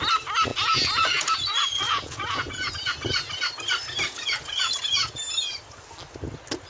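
Several birds calling rapidly, many short harsh calls overlapping, several a second. The calls thin out and stop about five and a half seconds in, leaving a couple of clicks.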